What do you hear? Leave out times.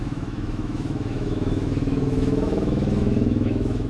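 A motorcycle driving past on the road.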